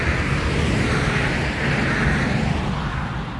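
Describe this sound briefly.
A vehicle passing by.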